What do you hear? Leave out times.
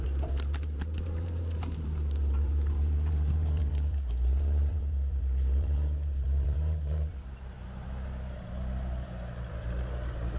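Off-road 4x4's engine pulling at low revs over rough ground, the revs rising and falling several times.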